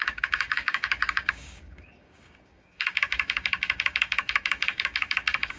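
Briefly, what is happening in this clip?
NovelKey Cream linear mechanical keyboard switches being pressed rapidly through keycaps in a bare plate.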